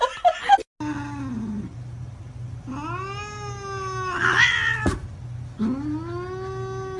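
Cat caterwauling: three drawn-out yowls, a short falling one, then a longer one that ends in a brief harsh burst, then another long held one.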